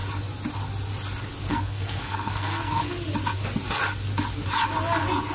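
Ground spices sizzling in hot mustard oil in a nonstick frying pan, stirred with a wooden spatula that scrapes and taps against the pan now and then.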